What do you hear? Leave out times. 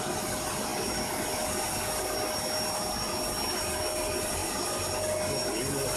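Vacuum cleaner running steadily on the dust-extraction hose of a homemade table circular saw, with a steady whine.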